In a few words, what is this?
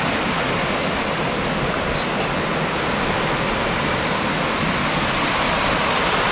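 waterfall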